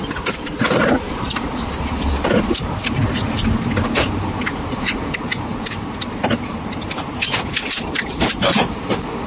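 Handling noise right at the microphone: cloth rustling and light clicks and knocks from hands moving, with a few louder bumps scattered through.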